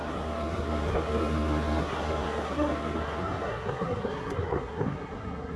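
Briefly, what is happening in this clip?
CrossCountry HST running through the platform.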